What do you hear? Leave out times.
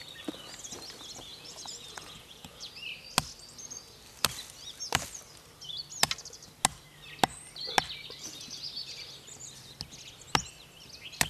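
Birds chirping and singing over a steady outdoor ambience.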